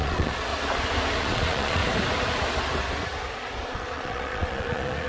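Chevrolet S10's electric radiator cooling fan running steadily at about three-quarter commanded speed during a scan-tool actuator test, a continuous rushing of air.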